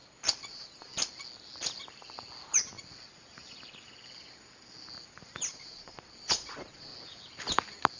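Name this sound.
marmoset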